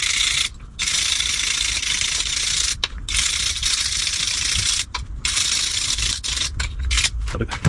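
A tool running in four runs of one to two seconds with short pauses between them, a steady hissing whir, while a coilover strut is being taken apart.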